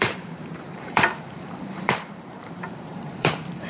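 Wood being chopped by hand: four sharp chops, about a second apart.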